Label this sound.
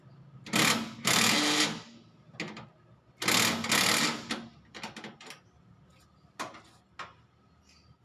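impact wrench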